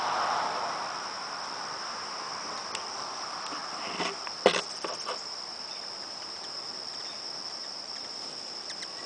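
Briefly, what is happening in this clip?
Steady, high-pitched insect chorus, a single unbroken trilling tone.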